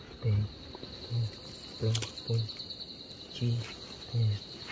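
Insects trilling steadily in a high, pulsing drone, with a short low sound repeating roughly once a second and a sharp click about two seconds in.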